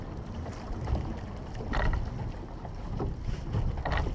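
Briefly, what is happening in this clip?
Wind rumbling on the microphone and water moving around a small open fishing boat, with a handful of short, sharp sounds.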